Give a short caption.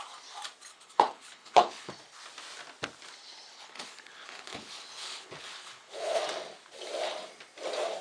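Small upturned cups set down on a wooden floor with a few sharp clacks.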